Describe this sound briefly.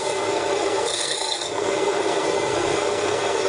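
Homemade wood lathe running while a hand-held turning tool cuts into the spinning wooden blank: a steady scraping rasp of wood being turned over the even hum of the lathe's electric motor and belt drive.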